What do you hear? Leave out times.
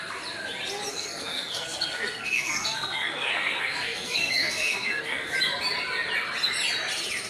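White-rumped shamas singing in a dense, unbroken chorus of overlapping whistles, trills and harsh notes.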